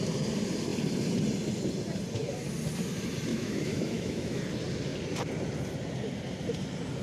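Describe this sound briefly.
ED9M electric multiple unit rolling past along a station platform: a steady rumble of the cars, with wheel clicks over rail joints.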